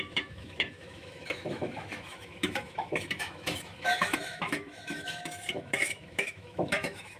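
Spoon scraping and clinking against a bowl as masala paste is scraped into a pot of chicken, with irregular clicks and scrapes throughout. The chicken sizzles steadily in the oil beneath.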